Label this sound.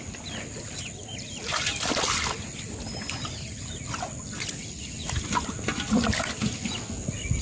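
water splashing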